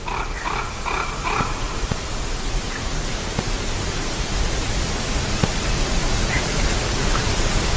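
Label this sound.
wind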